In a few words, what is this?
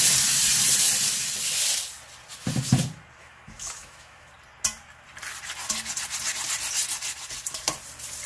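fish scrubbing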